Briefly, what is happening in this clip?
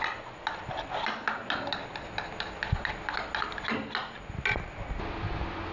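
A kitchen utensil clicking and tapping against a bowl in quick, irregular knocks while cream is stirred.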